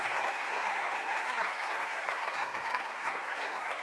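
Audience clapping steadily, a dense patter of many hands.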